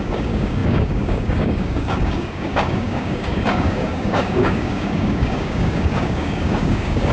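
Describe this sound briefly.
Railway carriage rolling slowly over jointed track and pointwork, heard from on board.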